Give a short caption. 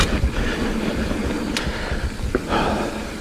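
Mountain bike rolling fast along a dirt trail: steady tyre noise with a low rumble of wind on the microphone, and scattered sharp clicks and rattles from the bike.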